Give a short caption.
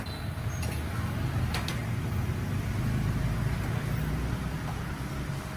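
Steady low rumble of road traffic.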